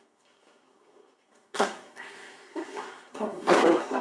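Paper gift bag, card and cardboard packaging falling off a table onto the floor: a sudden thump a little under two seconds in, rustling, then a louder clatter near the end.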